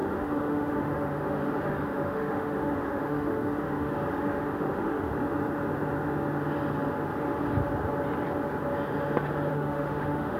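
Steady low mechanical hum with a few unchanging tones in it, like a machine or engine running without change.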